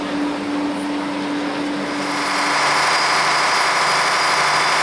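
Steady drone of a ship's engine-room machinery, growing louder about two seconds in into a whirring noise with several held tones.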